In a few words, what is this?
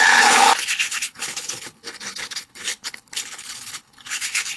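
power tool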